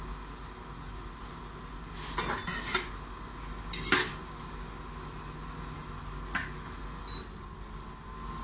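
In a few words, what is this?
spatula and pan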